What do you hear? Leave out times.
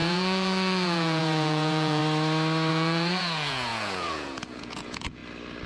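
Two-stroke gas chainsaw at full throttle cutting into a dead spruce trunk, its high engine note dipping and recovering again and again as the chain bogs in the wood.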